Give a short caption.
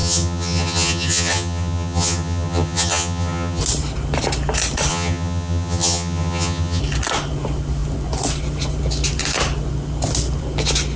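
Paper crafting by hand.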